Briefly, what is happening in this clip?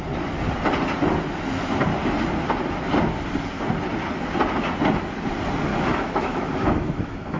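Caterpillar excavator's bucket churning snow and slush in the water.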